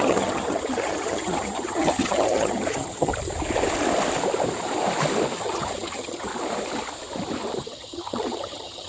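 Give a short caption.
Kayak being paddled upstream.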